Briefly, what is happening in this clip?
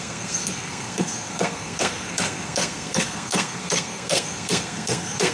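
Hammer driving nails through woven bamboo strips into a bamboo-pole frame.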